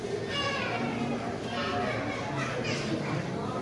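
Indistinct chatter of gallery visitors, with a child's high voice rising above it three times.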